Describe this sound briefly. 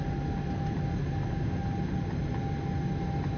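Boeing 777-300ER's GE90-115B jet engine heard from the cabin.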